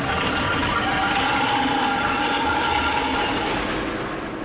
Sound effects > Animals
Recorded myself growling, pitched it down. and then added & edited some acoustic bass sample I did in some beepbox mod I forgot the name of, So yeah, I used an online instrument and my voice for this one.